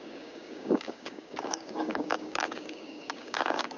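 Small metal pieces clinking and knocking as they are handled and set down, a run of sharp irregular clanks with a brief metallic ring in the middle.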